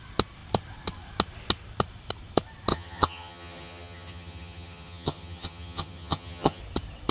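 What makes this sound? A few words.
pestle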